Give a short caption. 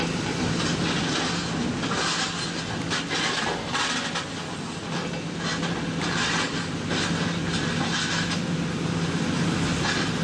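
Komatsu PC400LC excavator's diesel engine running steadily under load, with repeated metal clanks and crunches as its demolition shear grips and bites through heavy scrap steel.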